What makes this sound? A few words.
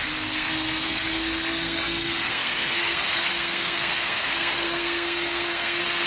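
air blow gun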